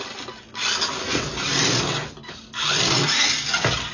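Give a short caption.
Remote-control model HMT 5911 tractor's electric drive motor and gears whirring as it drives, in several runs with short breaks as the throttle is worked. It is being test-driven in high gear, held back from full throttle.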